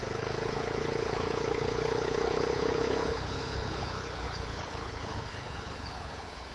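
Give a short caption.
Motorcycle engine running steadily under way.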